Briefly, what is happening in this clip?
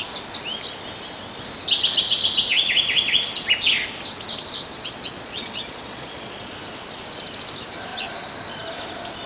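Songbirds singing in a spring woodland, with a mix of faint, high chirps and phrases throughout.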